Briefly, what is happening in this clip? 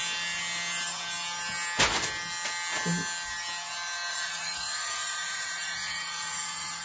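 Small electric mini blower (a keyboard duster) running steadily with a motor whine.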